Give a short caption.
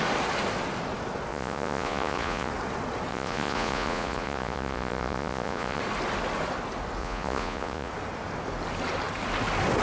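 Ocean surf.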